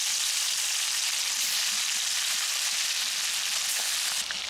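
Bata fish frying in hot mustard oil in a kadai: a loud, steady sizzle with a few scattered pops, easing slightly near the end.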